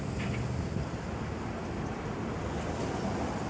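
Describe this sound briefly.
Steady traffic noise from a busy multi-lane road: a continuous wash of passing cars and trucks, with no single vehicle standing out.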